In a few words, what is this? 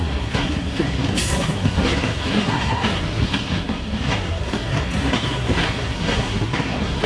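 freight train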